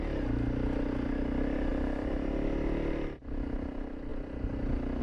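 Honda CRF300 Rally's single-cylinder engine running steadily as the motorcycle climbs a dirt track, with one brief break in the sound about three and a half seconds in.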